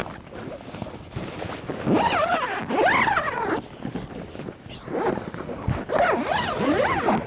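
Tent zipper being pulled in two long runs, the first about one and a half seconds in and the second about four and a half seconds in, each with a quickly wavering rasp.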